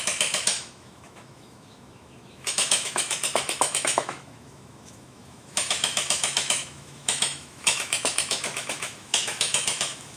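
Battery-powered Orbeez gel-ball blaster firing on full auto: its motor-driven gearbox cycles in strings of rapid, evenly spaced clicks. About seven bursts of roughly a second each come with short pauses between.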